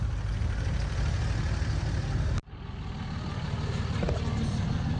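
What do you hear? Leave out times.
Pickup trucks driving past one after another, their engines and exhaust running with tyre and road noise.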